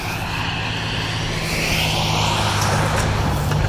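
Traffic noise from a busy road: a passing vehicle swells and fades over a steady low hum.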